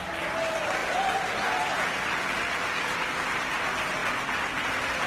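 Audience applauding, the clapping swelling about half a second in and then holding steady.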